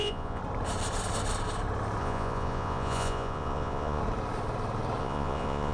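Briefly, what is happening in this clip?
Royal Enfield Standard 350's single-cylinder engine running steadily at low speed, heard close up from the bike.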